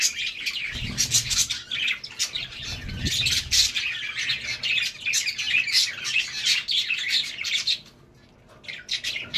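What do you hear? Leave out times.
A flock of zebra finches calling together: a dense, continuous chatter of short, high chirps.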